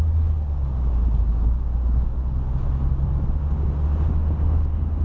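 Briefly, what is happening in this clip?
Nissan 350Z's 3.5-litre V6 running at a steady, moderate pace, under a low drone of tyre and road noise from a rough concrete road.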